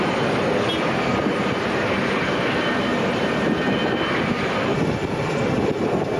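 Steady jet turbine noise of aircraft on the apron: an even roar with a faint high whine above it.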